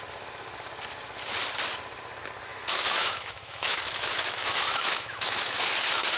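Pointed gourd vine leaves rustling and crackling as a hand parts them and picks the gourds. The rustling comes in several short bursts from about a second in.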